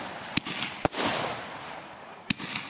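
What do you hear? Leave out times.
Fireworks shooting gold glittering stars in quick succession.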